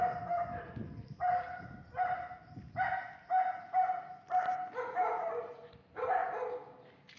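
A dog barking over and over, about a dozen short barks half a second to a second apart, fading out near the end.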